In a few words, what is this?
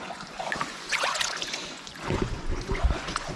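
water splashing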